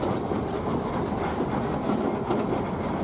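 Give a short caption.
A 2 ft gauge 0-4-2 tank steam locomotive and its train running along the line, heard from the footplate: a steady, even rumble and clatter with no pauses.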